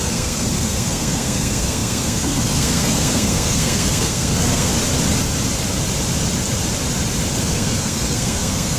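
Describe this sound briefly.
Rushing water of a small forest waterfall cascading over rocks.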